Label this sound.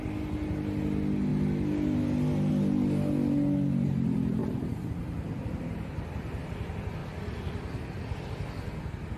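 engine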